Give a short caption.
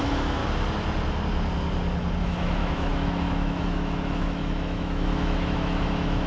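2001 International truck's engine idling steadily.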